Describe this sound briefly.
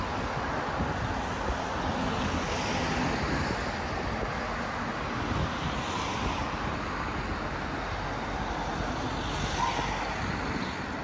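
Road traffic passing beside a pedestrian promenade: a steady rush of cars, with a few vehicles swelling louder as they go by.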